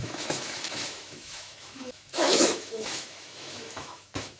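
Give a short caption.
Rustling and swishing of a padded winter jacket being unzipped and pulled off.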